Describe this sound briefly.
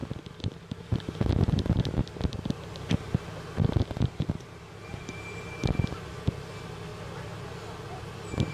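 A double-decker bus on the move, heard from inside: the engine runs steadily under frequent knocks and rattles, with voices in the background.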